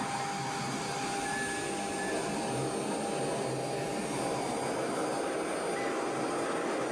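CNC router's high-speed spindle motor running steadily under a running job: an even mechanical whine with a constant tone over a broad hiss.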